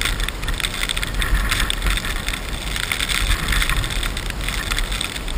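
Gusty storm wind buffeting the microphone as a low rumble, with a dense crackling rustle over it. The gust eases after about five and a half seconds.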